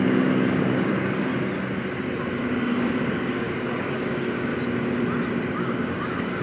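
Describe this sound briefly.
Steady low mechanical hum with a constant drone.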